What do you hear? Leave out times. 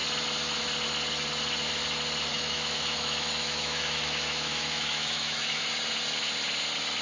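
An engine running at a steady speed, an even mechanical drone with unchanging pitch.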